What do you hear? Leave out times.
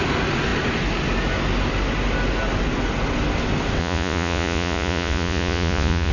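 Diesel engines of several large farm tractors running as they drive slowly past in a convoy, a steady low engine note that holds throughout.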